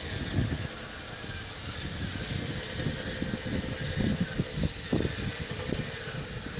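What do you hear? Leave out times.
Radio-controlled hydraulic bulldozer running: a steady whine from its motors and hydraulic pump, with irregular low knocks as the tracks work over the dirt.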